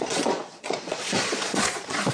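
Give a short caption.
Cardboard packaging being handled close to the microphone: irregular rustling and scraping with short knocks and clicks.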